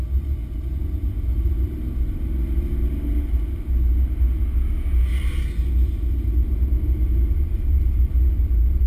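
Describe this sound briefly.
Porsche 911's flat-six engine and tyres on a wet road, heard from inside the car as a steady low rumble.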